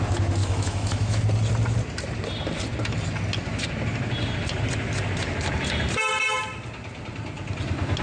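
Knife tapping repeatedly on a wooden chopping block as onions are chopped, over the low rumble of a running vehicle engine. About five and a half seconds in, a vehicle horn honks briefly, the loudest sound.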